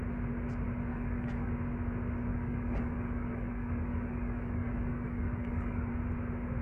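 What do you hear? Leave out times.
A steady machine hum with one constant low tone runs throughout.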